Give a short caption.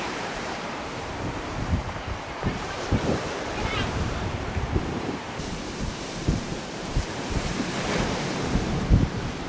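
Ocean surf washing onto a sandy beach, with wind gusting on the microphone.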